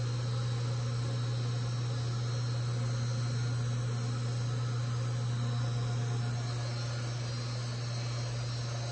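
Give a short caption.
Zumex automatic orange juicer running, a loud, steady low motor hum.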